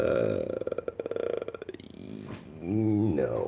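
A man's wordless voice: a drawn-out low hum that breaks into a rattly, creaky rasp, then a second short hum about two and a half seconds in.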